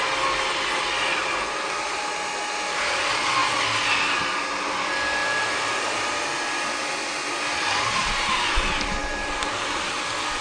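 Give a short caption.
Roborock Flexi Pro cordless wet-dry vacuum running steadily as its cleaning head is pushed back and forth over the floor, swelling slightly with the strokes.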